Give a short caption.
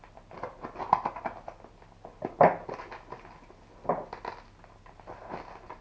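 Hands unwrapping a parcel sealed in plastic packing tape: irregular crinkling and rustling of the tape and wrapping.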